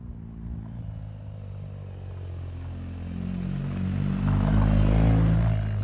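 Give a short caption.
Adventure motorcycles riding past one at a time on a gravel track, three passes. Each engine grows louder as the bike nears and drops in pitch as it moves away.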